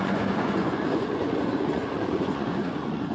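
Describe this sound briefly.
Passenger train led by a Pakistan Railways HBU-20 diesel locomotive passing close at about 103 km/h: a loud rush of locomotive and coach wheels clattering over the rails.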